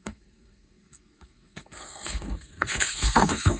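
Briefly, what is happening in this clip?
A single light tap.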